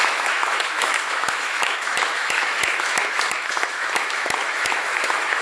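Audience applauding steadily. One set of claps stands out above the rest, sharp and about three a second, through the middle of the applause.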